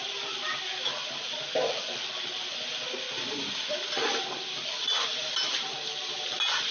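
Vegetables and leafy greens sizzling in a metal wok as a metal slotted spatula stirs and turns them, with several sharp clinks of the spatula against the pan, most of them in the second half.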